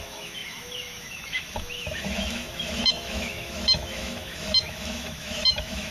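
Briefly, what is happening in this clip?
Fisher F2 metal detector beeping as its coil is swept back and forth over a buried coin.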